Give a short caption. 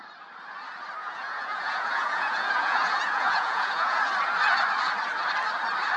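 A large flock of snow geese calling overhead, a dense unbroken chorus of honking.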